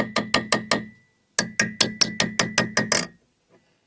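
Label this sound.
hammer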